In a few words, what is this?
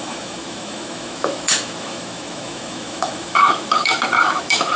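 pouring liquid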